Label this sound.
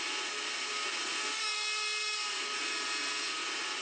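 power tool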